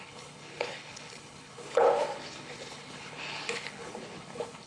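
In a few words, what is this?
skillet stirring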